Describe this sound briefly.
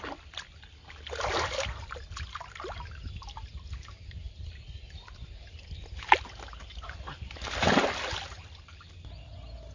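Water splashing and sloshing as a cast net holding large fish is lifted out of a muddy pond, with water trickling off the net. A handful of separate splashes.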